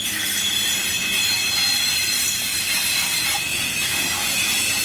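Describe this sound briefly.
Coal train hopper cars rolling past with steady high-pitched wheel squeal, several tones drifting slightly in pitch over the rumble of wheels on rail.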